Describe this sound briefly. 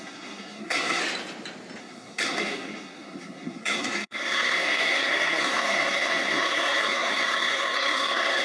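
Excavator-mounted vibratory pile driver shaking a steel sheet pile into the ground, a loud steady buzz with a held tone.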